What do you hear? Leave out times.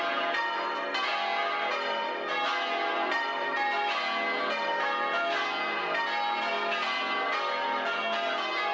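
Church tower bells in change ringing: a rapid, continuous run of bell strokes with their tones ringing over one another.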